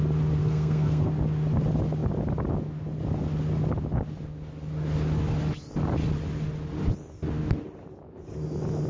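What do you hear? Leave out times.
Outboard motor running at steady cruising speed with a constant deep hum, over the loud rush of water and wind buffeting the microphone.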